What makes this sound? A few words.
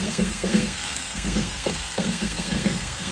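frying food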